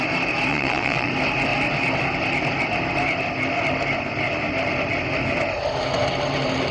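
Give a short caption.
Race car engine heard from inside the cockpit, running hard and loud with a dense roar of road and wind noise.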